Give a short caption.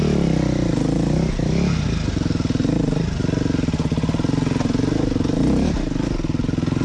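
Dirt bike engine running under load on a trail, its pitch rising and falling constantly with the throttle.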